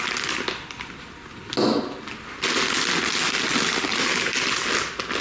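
Plastic bag crinkling and rustling as it is handled, with a wiring harness inside it or lifted out of it. The first second and a half is quiet; a sharp rustle comes about two seconds in, then steady crinkling for about three seconds.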